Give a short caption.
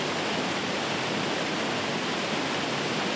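Low, wide waterfall pouring over a rock ledge into a churning pool: a steady, even rush of falling water.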